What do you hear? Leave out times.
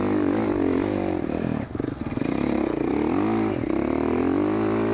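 2021 GasGas MC450F's four-stroke single-cylinder engine running close to the microphone.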